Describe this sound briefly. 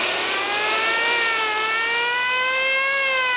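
A wailing siren.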